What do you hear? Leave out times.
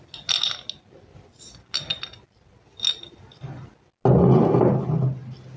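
A few light clinks and taps of tableware.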